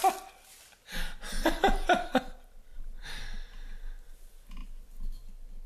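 A man's voice: a short untranscribed vocal sound about half a second in, then a breathy exhale about two and a half seconds in, followed by a low background hum.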